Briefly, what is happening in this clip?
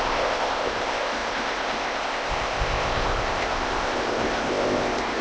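A steady, even rushing noise, with low rumbles coming and going.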